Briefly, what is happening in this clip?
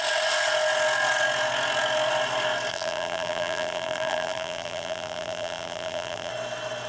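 Giraud power case trimmer's motor running with a steady hum.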